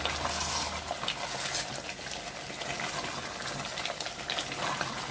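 Thick chicken korma gravy bubbling and simmering in a pot on a low flame while a spatula stirs through it, with small scattered pops and crackles.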